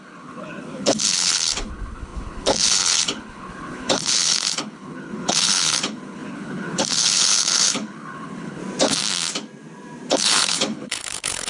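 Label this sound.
welder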